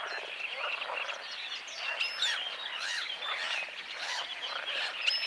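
A dense chorus of frogs croaking in a spring wetland, with scattered high bird chirps and short descending whistles over it.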